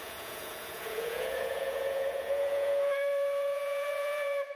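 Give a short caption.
Steam whistles blown on a shop steam boiler.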